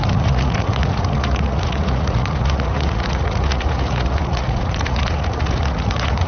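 Wind buffeting the microphone in a steady low rumble, with scattered ticks of light raindrops.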